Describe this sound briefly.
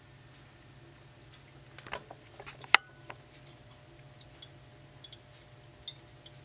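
Ceramic cat drinking fountain running: water from the spout trickles and drips into the bowl over a steady low hum.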